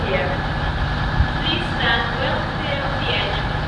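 Low, steady rumble of a distant Class 66 diesel locomotive's two-stroke V12 engine as it approaches. Faint, indistinct voices can be heard over it.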